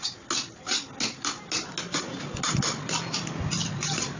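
Steel spoon clicking and scraping against a stainless steel plate as thick banana halwa is spread and pressed flat, about three or four light clicks a second.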